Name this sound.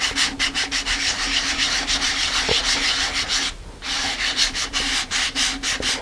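sandpaper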